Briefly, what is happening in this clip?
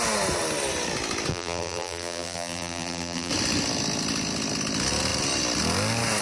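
Stihl chainsaw idling.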